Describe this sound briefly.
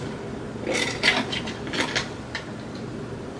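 Thin card being folded and creased by hand: faint, scattered crackles and taps in a few short clusters.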